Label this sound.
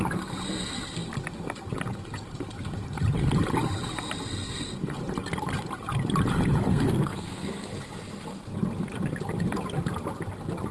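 scuba bubbles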